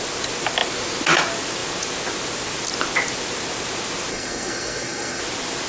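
A few computer-keyboard key clicks, the loudest a quick double click about a second in, most likely the Return key entering the RUN command. Faint key ticks come a couple of seconds later; otherwise near silence.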